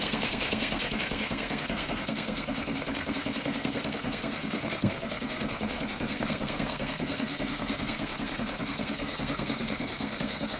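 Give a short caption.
Small vertical steam engine, built in 1910, running on compressed air at 1 bar: a fast, even beat of exhaust puffs with a hiss on each stroke.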